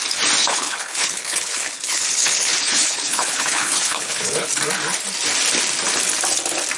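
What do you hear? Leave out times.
Loose LEGO bricks and plates pouring out of a plastic bag onto a table, a continuous clatter of many small plastic pieces tumbling and sliding over each other as a hand spreads the pile.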